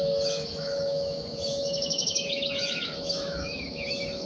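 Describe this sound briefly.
A large porch wind chime's tubes ringing on in a slowly fading hum.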